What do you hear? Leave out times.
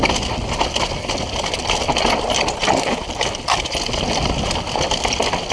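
Downhill mountain bike rolling fast over a dry dirt and rock trail: a steady rumble of tyre noise and wind on the microphone, with the bike rattling and knocking over bumps.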